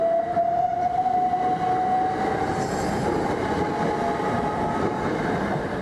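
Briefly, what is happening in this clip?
Southern electric multiple unit pulling away and passing close by. Its traction motors give a steadily rising whine as it gathers speed, over the rumble of its wheels on the rails.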